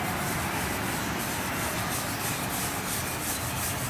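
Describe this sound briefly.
A paintbrush scrubbing chalk paint into a woven cane panel in small circular strokes: a steady rubbing noise.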